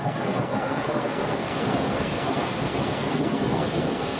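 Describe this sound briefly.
Thunderstorm.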